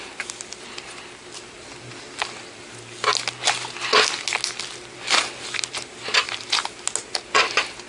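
Slime being squeezed and stretched by hand, giving a run of short, sticky clicks and crackles that starts about three seconds in and carries on to the end.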